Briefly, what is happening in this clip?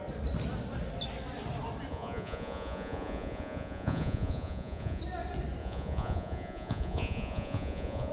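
Volleyballs being hit and bouncing on a hardwood court, with irregular slaps and thuds that echo in a large hall.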